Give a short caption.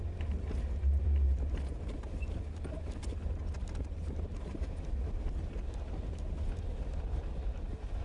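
A vehicle driving slowly over a rough dirt track, heard from inside the cab: a steady low engine and road rumble with scattered small knocks and rattles from the uneven ground.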